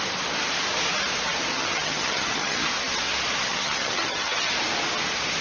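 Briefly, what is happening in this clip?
Steady, even hiss with no distinct events, the noise of a camera recording underwater.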